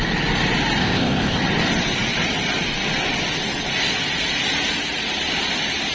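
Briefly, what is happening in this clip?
Pressure washer running.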